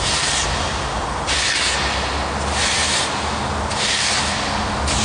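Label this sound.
rake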